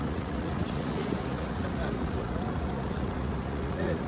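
Steady low rumble of idling car engines and road traffic, with indistinct voices of people crowded around the car.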